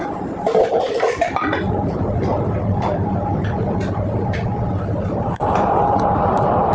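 A metal scraper scrapes and knocks on the steel freezing plate of a rolled ice cream counter, with a cluster of sharp scrapes about half a second in. Then come a few scattered clinks of metal tongs on the plate as the ice cream rolls are lifted into a plastic dish, over a steady hum.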